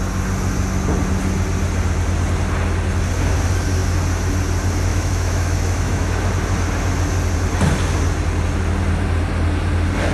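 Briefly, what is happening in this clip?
Truck engine idling steadily, heard from inside the cab, with a few faint knocks scattered through.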